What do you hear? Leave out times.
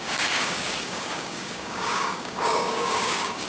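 A person breathing through the nose close to the microphone: a few short, noisy puffs.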